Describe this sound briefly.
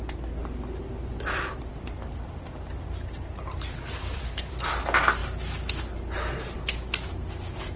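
Hot forged steel held in blacksmith's tongs, rubbed on a lump of wax and wiped with a rag on the anvil face: light clicks and scrapes of steel and tongs on the anvil, with scattered rubbing scuffs.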